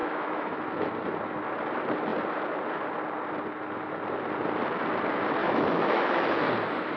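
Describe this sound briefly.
Onboard audio from a Skua FPV flying wing in flight.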